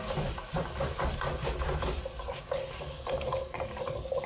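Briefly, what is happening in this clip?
Wooden spoon stirring baby carrots in a hot enameled cast-iron Dutch oven, with irregular scrapes and knocks against the pot over the sizzle of the chicken's pan juices.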